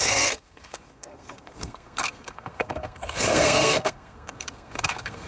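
Cordless drill with a 10 mm socket on an extension, run counterclockwise to back out dash-panel bolts. It runs in two short bursts about three seconds apart, each spinning up with a rising whine, with small clicks of handling in between.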